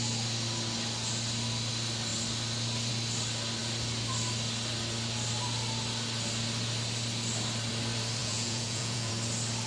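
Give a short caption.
Factory machinery in a print shop running steadily: a low hum with a few steady tones over it and a broad hiss, and a faint, regular ticking.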